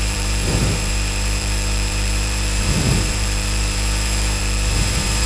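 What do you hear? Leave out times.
Steady electrical mains hum with hiss on the microphone line.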